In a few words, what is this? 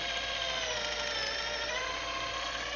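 cordless drill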